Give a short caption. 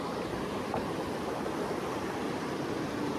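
Small creek rushing steadily over rocks and riffles.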